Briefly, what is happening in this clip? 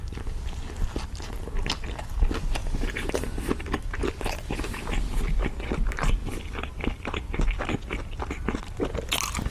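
A person biting into and chewing a crispy breaded fried chicken sandwich close to the microphone: faint, irregular crunching of the fried coating, with a few sharper crunches among many small ones.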